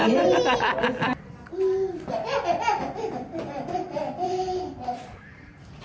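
People laughing in quick pulses, cut off abruptly under one and a half seconds in, followed by quieter voices.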